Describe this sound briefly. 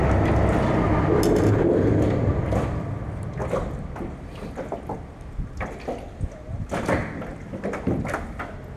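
Irregular clicks and knocks of fishing tackle: a spinning reel being worked and gear handled in a small boat.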